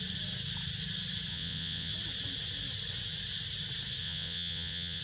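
Steady high-pitched drone of insects, unbroken and even, over a low steady hum.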